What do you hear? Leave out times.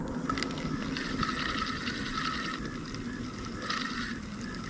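Spinning reel being cranked to retrieve a crankbait: a steady whirring of the reel's gears, with a few light clicks.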